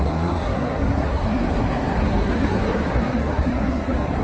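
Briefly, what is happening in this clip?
Steady rumble of road traffic, heavy in the low end, with no single vehicle standing out.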